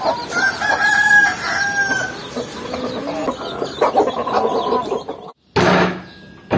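Domestic chickens clucking, with a rooster crowing. After a brief break about five and a half seconds in, a loud thump and a second, weaker one about a second later.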